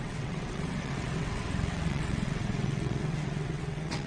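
Motor vehicle engine hum from road traffic, growing louder toward the middle and easing off. Two short sharp clicks near the end.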